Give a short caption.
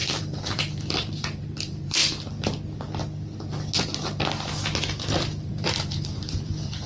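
Crinkling and rustling of a comic book being handled.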